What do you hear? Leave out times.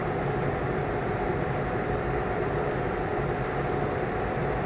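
Steady background hum and hiss with a constant held tone, unchanging throughout, with no taps or other distinct events standing out.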